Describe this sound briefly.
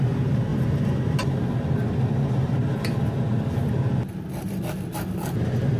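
Pan cooking on a gas range: a steady low rumble with the scrape and clicks of a metal spatula on the pan.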